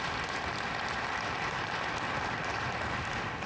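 Large audience in a big hall applauding, a steady dense clapping that eases slightly near the end.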